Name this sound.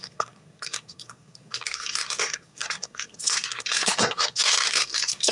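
plastic bag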